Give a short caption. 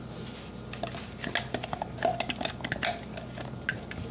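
Wooden spatula scraping and tapping apple purée out of a blender cup into a stainless-steel mixing bowl: scattered light knocks and scrapes.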